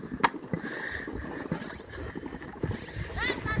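Homemade water bottle rocket on a wooden launch pad releasing: a sharp pop about half a second in, then a hiss of pressurised air and water spraying out for about a second. High children's shouts near the end.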